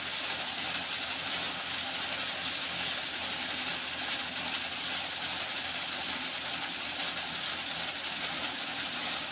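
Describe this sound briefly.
Wheat thresher running steadily with the tractor that powers it: an even engine hum under the continuous noise of the threshing drum and blower.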